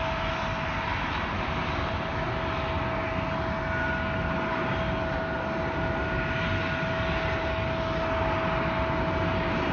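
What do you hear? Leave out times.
Jet aircraft noise: a steady rumble with a constant high whine.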